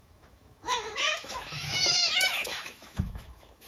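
A cat lets out a wavering yowl lasting about two seconds while scuffling with another cat, then a short dull thump comes a little after three seconds in.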